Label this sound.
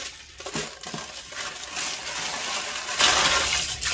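water tap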